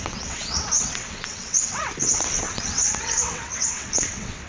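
A small bird chirping over and over, a steady series of short, high chirps, about three a second.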